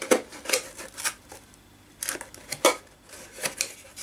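Cardboard being handled: irregular scrapes, taps and knocks as a small box is slid and worked out of a larger corrugated shipping box, with a quieter pause about halfway through.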